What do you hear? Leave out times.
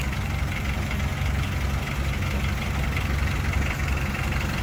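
Vehicle engines idling and rolling slowly past, a steady low rumble.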